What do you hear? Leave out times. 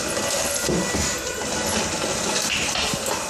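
Homemade robot wet mop's small drive motors whirring steadily as it manoeuvres.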